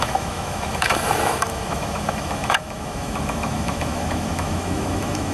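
Male downy woodpecker pecking and tapping at bark while foraging for insects: scattered light taps, a quick cluster of sharper taps about half a second in, and one loud sharp tap near the middle, over a faint steady low background hum.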